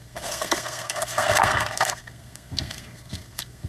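Plastic bubble-wrap packing and a cardboard box being handled, rustling, with one sharp click about one and a half seconds in, then a few light taps as the box is closed and moved.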